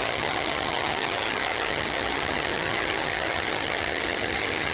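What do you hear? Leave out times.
Shallow river flowing over a stony riffle, a steady rushing.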